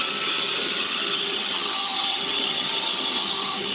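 Steady mechanical hiss and hum of running machinery, even in level, with a few faint steady tones under it.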